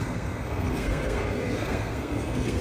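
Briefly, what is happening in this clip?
Intermodal freight cars of a long train rolling past: a steady rumble of steel wheels on the rails.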